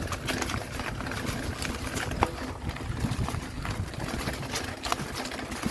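Mountain bike rolling over a rough dirt and stone track: the tyres crunch over stones and dry leaves and the bike rattles with irregular clicks, over a low wind rumble on the microphone.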